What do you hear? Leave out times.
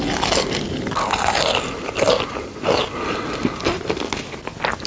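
Close-miked chewing and biting of hamburger-shaped gummy candies: irregular bites and wet chews.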